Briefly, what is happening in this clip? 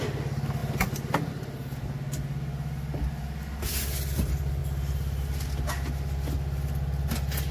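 LS XU6150 tractor's diesel engine running at idle, with a few knocks as the cab is entered.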